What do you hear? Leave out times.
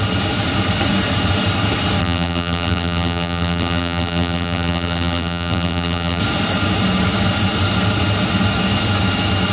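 Chopped long beans, chillies and garlic sizzling in oil in a nonstick frying pan, with a wooden spatula stirring now and then, over a loud steady low mechanical hum.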